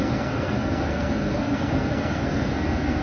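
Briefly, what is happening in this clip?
Car cabin noise.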